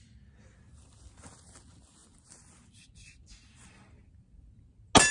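A few seconds of faint handling noise, then about five seconds in a single sharp pistol shot from a Glock 19X 9 mm. A steel target rings on after the shot.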